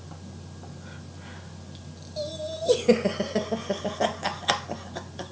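A woman laughing: a quiet start, then from about two and a half seconds in a run of quick, repeated laughs lasting about three seconds.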